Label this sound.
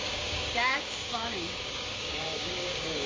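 table saw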